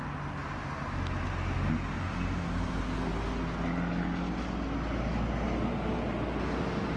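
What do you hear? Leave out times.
A stream of classic and sports cars driving past one after another, their engine notes and tyre noise swelling and fading as each goes by.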